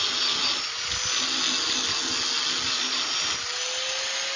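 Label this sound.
angle grinder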